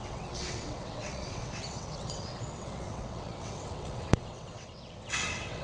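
Steady low rumble with faint bird chirps in the background. A single sharp click comes just after four seconds in, and a short loud call about five seconds in.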